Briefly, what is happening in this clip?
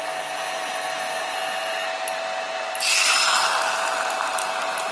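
A utensil clicking and clinking against a ceramic dish as eggs and chopped green onion are beaten.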